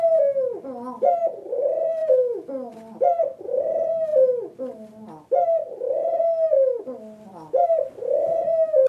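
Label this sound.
dove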